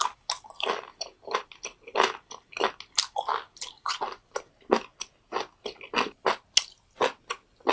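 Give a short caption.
Close-miked chewing of raw beef omasum and raw beef liver.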